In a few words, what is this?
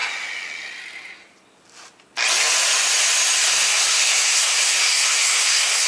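angle grinder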